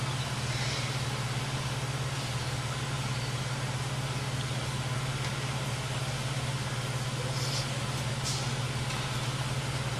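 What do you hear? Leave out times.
Steady low mechanical hum under a constant background rush, with a few faint taps.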